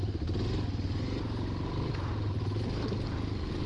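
Yamaha XT350's single-cylinder four-stroke engine running steadily as the trail bike rides along a dirt track, with a few light knocks over the rough ground.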